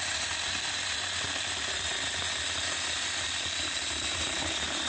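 Saker 6-inch battery-powered mini chainsaw running steadily, its chain cutting through a tree trunk, with a steady high whine over the chain's rattle.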